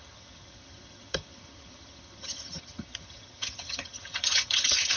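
Crinkly rustling of trading-card pack wrapping and cards being handled, faint at first and growing louder over the last second or two, with a single click about a second in.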